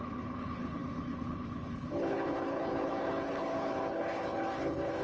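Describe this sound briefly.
Two Union Pacific GE Evolution-series (GEVO) diesel locomotives approach and pass under power, their engine and wheel noise growing louder.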